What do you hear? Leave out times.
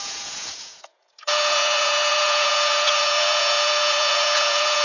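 A handheld circular saw cutting plywood in two short stretches, each cut off suddenly.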